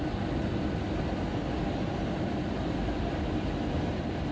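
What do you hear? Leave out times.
Steady cabin noise of an Airbus A320-232 in flight, heard from a window seat beside its IAE V2500 engine: a loud, even rumble of engine and airflow with faint steady whines above it.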